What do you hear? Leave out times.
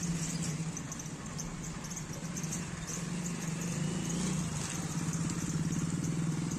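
Motorcycle engine running steadily at low riding speed, with a constant low hum, and street noise around it.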